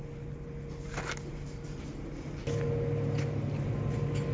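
Steady low electrical hum of supermarket refrigerated display cases, with a faint constant tone. It grows clearly louder a little past halfway, and a few faint clicks sound over it.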